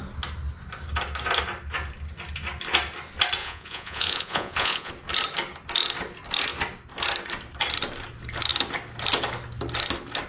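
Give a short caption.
Ratchet wrench clicking in quick runs as nuts are wound onto the bolts holding the horn guides and horn stays to a steel locomotive frame.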